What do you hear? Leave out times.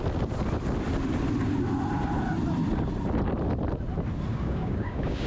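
Wind buffeting the microphone of a camera mounted on a moving roller coaster, over the steady rumble of the train's wheels running along the steel track of a Bolliger & Mabillard dive coaster.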